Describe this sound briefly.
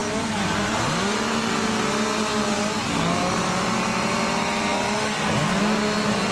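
Several two-stroke petrol chainsaws running at once, their engines revving up and falling back over and over as they cut into logs.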